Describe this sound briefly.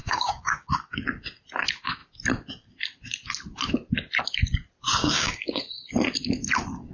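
Repeated crunchy bites into a frozen yellow watermelon ice bar and chewing of the icy pieces, with many sharp wet mouth clicks.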